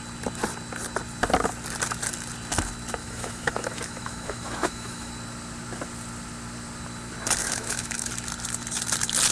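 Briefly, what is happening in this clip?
Handling of a trading-card pack.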